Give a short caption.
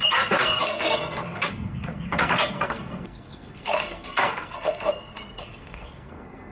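Sharp knocks and metal rattles from sledgehammers tethered on elastic tool lanyards being dropped from a stepladder and jerked to a stop.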